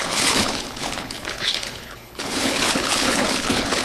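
Parchment paper crinkling and rustling as it is crumpled and folded by hand, in two spells with a short lull about two seconds in.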